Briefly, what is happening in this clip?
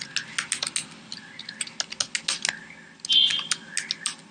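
Typing on a computer keyboard: irregular keystrokes in quick runs with short pauses as words are typed.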